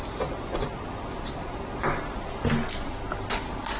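A few light, sharp clicks and taps from handling a hard drive and the SATA cable glued to it, mostly in the second half.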